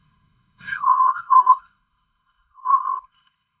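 A person whistling idly to himself: a short wavering phrase that dips twice in pitch about a second in, then one brief held note near the end.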